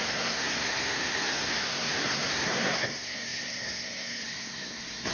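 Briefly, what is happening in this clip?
Carpet-cleaning extraction wand and hose running.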